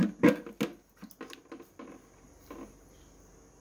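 Hollow plastic knocks and rubbing as a ceramic filter candle is pushed through the hole in the bottom of a white plastic bucket, loudest in the first second, followed by a few light clicks.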